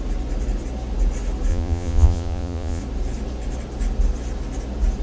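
Pencil writing on spiral-notebook paper: light, irregular scratching strokes as a line of words is written out by hand, over a low steady hum.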